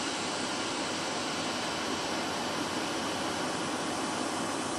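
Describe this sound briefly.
Hair dryer running steadily as the blower of a homemade charcoal forge, pushing air through a PVC pipe into the fire: a loud, even rush of fan and air noise.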